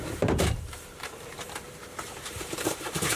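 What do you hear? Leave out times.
Knocks and thuds on a boat's deck as a freshly landed jewfish is handled in a landing net.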